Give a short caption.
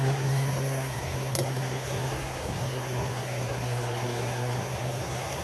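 Shallow creek riffle: fast water rushing steadily over rocks.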